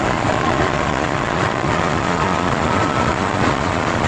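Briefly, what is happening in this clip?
Fire trucks' diesel engines running steadily at the scene, a constant hum under a hiss.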